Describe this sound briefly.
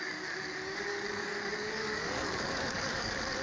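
FPV quadcopter's brushless motors and propellers whining in flight, recorded from a camera on the frame. The pitch holds.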